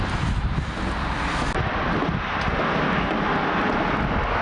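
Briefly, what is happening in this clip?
Wind buffeting the camera microphone in a loud, uneven rumble, mixed with the steady noise of road traffic.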